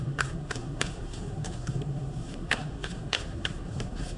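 Tarot deck being shuffled by hand: a string of irregular soft card clicks and slaps, over a steady low hum.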